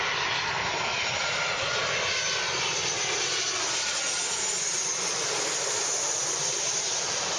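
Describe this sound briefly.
WestJet Boeing 737-700's CFM56-7B turbofan engines on landing approach, growing louder as the jet nears and passes overhead.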